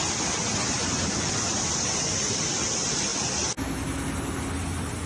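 Torrent of floodwater rushing down a street, a loud, dense, steady rush of water. About three seconds in it changes abruptly to cars driving through a deeply flooded road, water splashing, with a low steady engine hum underneath.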